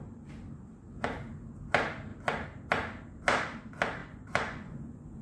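Kitchen knife chopping garlic cloves on a plastic cutting board: a series of sharp knocks, about two a second, starting a little over half a second in.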